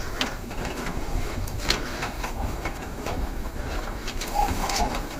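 Scattered light clicks and rustling of a wiring harness being handled and fed up against a 3D printer's case.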